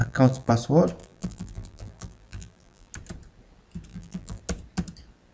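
Typing on a computer keyboard: a run of quick, irregular keystrokes lasting about four seconds, starting shortly after a brief spoken word or two.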